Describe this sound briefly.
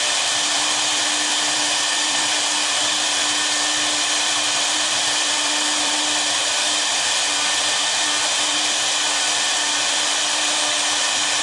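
Two spindles of a 1325 double-spindle CNC router running together while their V-bits engrave a sheet. The sound is a steady, even hiss with one constant tone held throughout.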